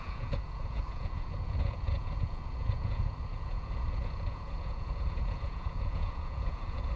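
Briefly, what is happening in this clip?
Motorcycle engine running steadily while riding, over a heavy low rumble.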